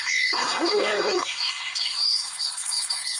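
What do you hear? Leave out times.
Small stream trickling over rocks, with songbirds chirping over the steady water sound.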